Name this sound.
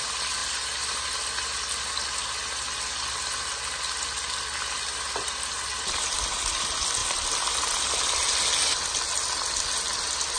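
frying bacon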